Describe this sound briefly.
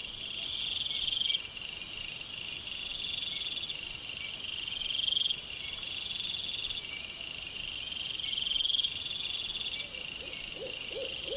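Night-time animal calls.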